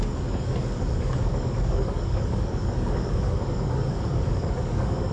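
Steady low mechanical rumble of an underground MRT station beside a running escalator, with a few faint clicks.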